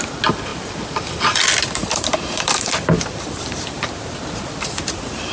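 Light crackling and small clicks as a cut stencil is peeled off a wooden birdhouse and handled, bunched together from about one and a half seconds in, with a soft knock near the middle and a few faint ticks after.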